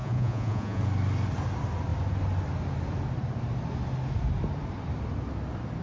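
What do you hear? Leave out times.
Road traffic on a city street.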